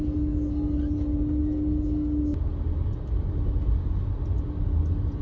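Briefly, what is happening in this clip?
Snow groomer's diesel engine running under load, a steady low drone and rumble.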